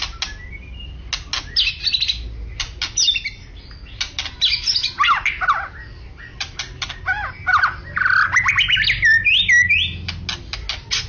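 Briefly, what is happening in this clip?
White-rumped shama (murai batu) giving its harsh 'kretekan' call.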